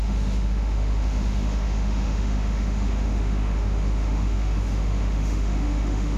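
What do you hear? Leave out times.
Large engine running steadily: a deep, even drone with a constant low hum.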